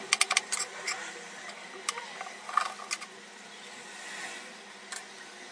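Rapid knife chopping on a plastic cutting board as a shallot is minced, about eight strokes a second, stopping about a second in. A few single knocks of the knife on the board follow, the loudest about three seconds in.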